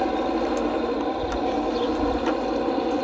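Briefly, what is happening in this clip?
Radio-controlled model Caterpillar D10T bulldozer running as it drives back and forth across the sand, a steady mechanical hum with faint ticks.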